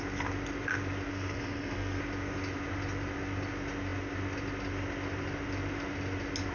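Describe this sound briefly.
A steady low mechanical hum.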